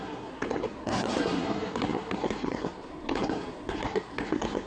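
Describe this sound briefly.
Forbidden Love "Arch" fireworks cake firing.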